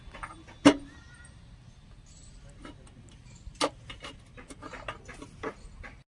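Metal tool clicking and tapping against rusty motorcycle parts: a sharp click about a second in, another near four seconds, with lighter ticks between.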